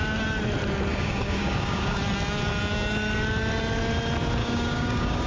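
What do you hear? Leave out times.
IAME X30 125cc two-stroke kart engine at full racing revs, heard onboard over heavy rushing noise.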